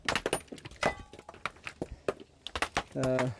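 Several sledgehammers striking rock by hand, breaking it small for a stone crusher: an irregular run of sharp knocks and cracks, several a second, one ringing briefly.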